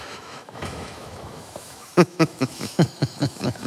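A run of short vocal sounds from a person, about five a second, starting about halfway through, each one sliding down in pitch; before that only faint background.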